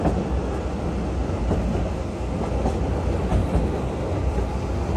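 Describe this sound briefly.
Narrow-gauge Welsh Highland Railway train running on the line: a steady rumble with scattered faint clicks from the wheels on the track.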